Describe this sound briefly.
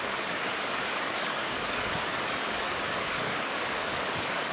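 Rushing water.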